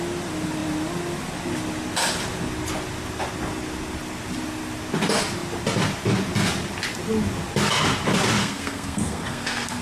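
Sharp knocks and clatter of hard objects being handled: one knock about one and a half seconds in, then a busy run of knocks and clatters between about four and a half and eight and a half seconds in. A faint steady low hum lies under them.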